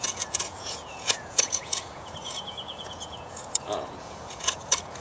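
Spyderco Paramilitary 2 folding knife with a full-flat-ground S30V blade cutting into a wooden board under heavy body weight: irregular sharp cracks and snicks as the blade bites into the wood and splits off shavings.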